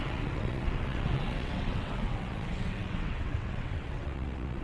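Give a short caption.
Street traffic.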